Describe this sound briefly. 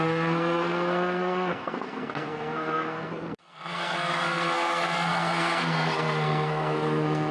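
Rally car engines at full throttle. One car passes close by.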